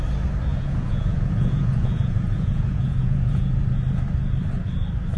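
Road traffic: a motor vehicle's low engine rumble swells through the middle and eases off, over steady traffic noise.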